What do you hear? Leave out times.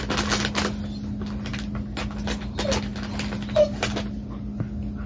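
A cat in a harness moving about on a hard floor after a thrown treat: scattered light taps and rustles.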